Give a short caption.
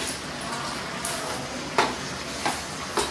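Kitchen utensils knocking and clanking against cookware.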